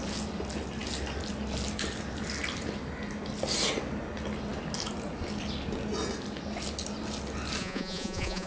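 Hand-eating sounds: fingers squishing and mixing rice with curry on a plate and wet chewing, a scatter of soft irregular clicks and smacks over a steady low hum.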